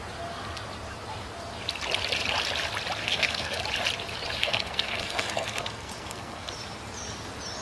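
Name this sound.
water splashing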